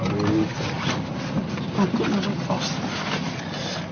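Steady road and engine noise inside a moving car's cabin, with faint, muffled voices talking briefly near the start and again around the middle.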